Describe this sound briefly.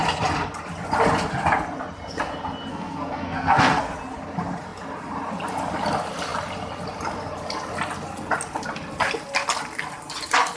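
Hydraulic excavator digging in rock and soil: the bucket scrapes and drags through the ground, with irregular surges of rushing, clattering earth and stones, over a steady engine hum.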